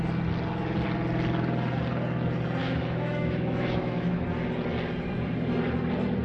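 DHC-1 Super Chipmunk aerobatic plane flying past, its piston engine and propeller running with a steady, droning note.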